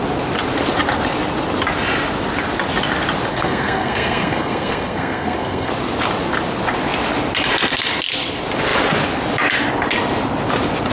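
Socket ratchet clicking in short runs, with metal clinks of the socket and extension, as the bolts holding a new external CVT oil filter are tightened. The sharpest clusters of clicks come about seven and a half and nine and a half seconds in.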